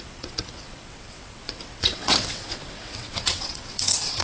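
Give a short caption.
Soft rustling with a handful of light, scattered clicks as banknotes and laminated cash envelopes are handled and sorted.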